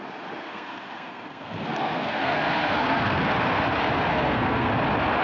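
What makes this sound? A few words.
jet engine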